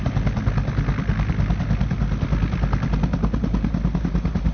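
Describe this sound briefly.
Bell 214B helicopter, a turbine-powered machine with a two-blade main rotor, lifting off and climbing away overhead. Its rotor beats loudly and rapidly throughout, over a steady high whine.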